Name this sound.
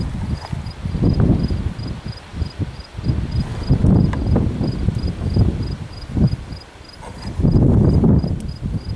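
insect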